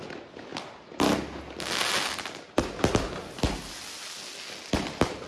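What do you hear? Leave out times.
Rubro Event Immortal Gold firework cake firing a long series of shots.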